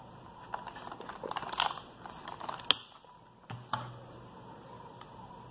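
Handling noise from OEX HP-100 plastic headphones and their orange cable being picked up and turned in the hands: faint rustles and small plastic clicks, with one sharp click a little over two and a half seconds in and two lighter clicks about a second later.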